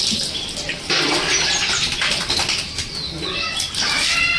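Water poured from a mug splashing over a wet Doberman puppy and onto a concrete floor, with one loud splash about a second in and smaller splashes after. A short high-pitched call sounds near the end.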